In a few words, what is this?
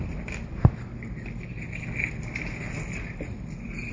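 knock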